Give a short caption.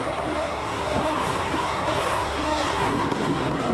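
Mobile crane engine running with a steady drone while the hook and spreader beam are hoisted.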